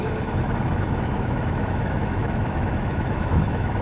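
A heavy vehicle engine idling with a steady low rumble, with a short knock about three and a half seconds in.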